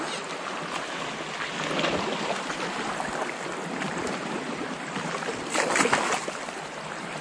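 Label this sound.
sea water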